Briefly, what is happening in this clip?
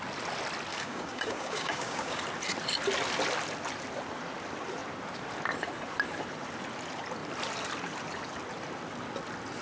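A hammer striking a small frame of split wooden sticks laid on a granite boulder.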